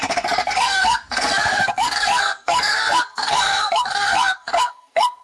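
White-breasted waterhens calling: a loud croaking note repeated about two and a half times a second. From near the start to about four and a half seconds in, several birds' harsh croaks overlap into a dense chorus, and the single repeated note is left again near the end.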